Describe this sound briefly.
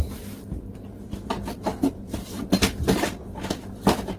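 Tabletop handling noise: scattered clicks and light knocks as objects are moved about.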